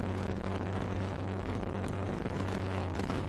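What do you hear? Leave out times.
Yamaha R15's single-cylinder engine running steadily at highway cruising speed, under heavy wind and road noise on the microphone.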